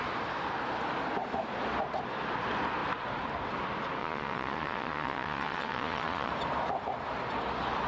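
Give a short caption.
Steady road traffic: cars driving along the bridge roadway just beside the walkway, a continuous rushing noise of tyres and engines.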